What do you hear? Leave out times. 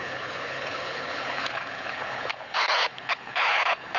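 Off-road vehicle engine running steadily at low revs.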